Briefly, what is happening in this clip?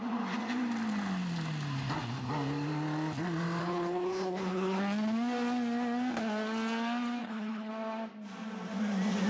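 Sports-prototype race car engine revving hard and dropping back again and again as the car accelerates and brakes through a cone slalom, its pitch repeatedly climbing and falling with the gear changes.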